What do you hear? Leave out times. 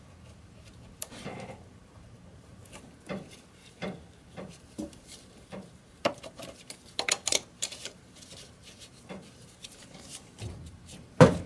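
Scattered light clicks, taps and knocks of gloved hands handling metal and plastic engine parts as a fuel return line on a Sprinter diesel is unclipped and worked free.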